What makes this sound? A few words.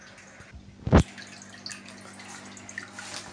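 aquarium water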